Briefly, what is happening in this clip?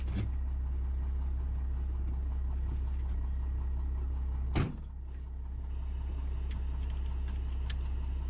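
Dump truck engine idling steadily, heard from inside the cab as a deep, even hum.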